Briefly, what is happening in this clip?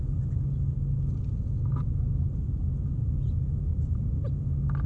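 Steady low rumble throughout.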